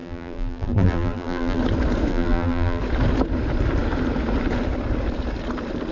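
Mountain bike riding fast down a trail: wind rushing over the microphone and tyres rumbling and rattling over the trail surface, getting louder about half a second in as speed picks up, with an occasional sharp knock.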